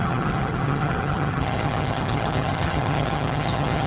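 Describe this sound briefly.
A narrowboat engine running steadily in several cut-together stretches, its low hum changing pitch abruptly at each cut.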